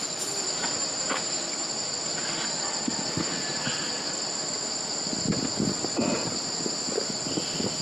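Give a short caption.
Steady high-pitched drone of forest insects, holding two pitches without a break.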